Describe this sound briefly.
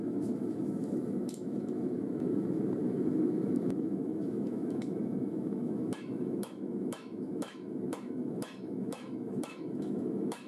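Hand hammer striking a red-hot blade forged from a steel file on an anvil.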